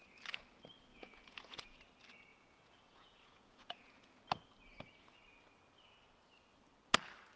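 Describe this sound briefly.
Gränsfors Bruk Outdoor Axe contact splitting small sticks against a log: sharp wooden knocks as axe and stick are struck down together and the wood splits. The knocks come irregularly in small groups, with pauses between.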